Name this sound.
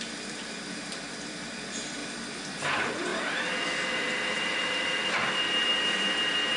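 lathe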